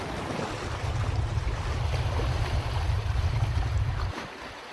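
Sea surf washing on rocks with wind buffeting the microphone, a steady rushing noise over a low rumble. The rumble cuts off suddenly about four seconds in.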